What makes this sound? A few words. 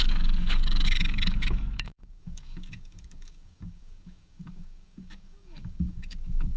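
outboard motor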